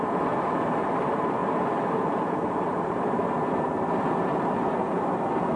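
Gas jetting from a blown-out offshore well: a loud, steady rushing noise that does not change.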